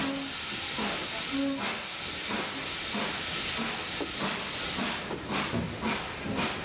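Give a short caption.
Steam-hauled train heard from a carriage window behind GWR Manor-class locomotive 7828 Norton Manor: a mix of running noise and steam.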